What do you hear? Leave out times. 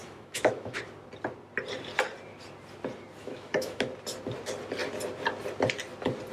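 Cutlery knife scraping and clicking against the side of a mixing bowl in irregular strokes as it works sticky scone dough round and round.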